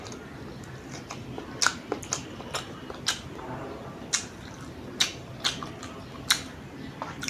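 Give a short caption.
Close-up eating sounds of instant noodles: chewing and slurping.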